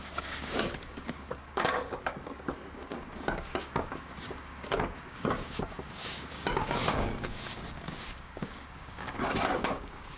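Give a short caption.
A 5th-generation Toyota 4Runner's middle-row seat being fitted back in: a run of irregular clunks, knocks, rubbing and squeaks from the seat frame, its anchor pins latching into the floor and its hardware being handled.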